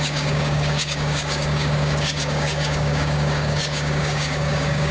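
An engine idling steadily, with short hisses of an aerosol can of starting fluid sprayed into the air cleaner of a diesel that will not start.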